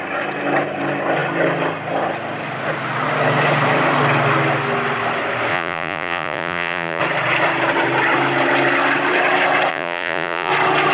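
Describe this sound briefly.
Spitfire's Rolls-Royce Griffon V12 piston engine running hard in a display flypast.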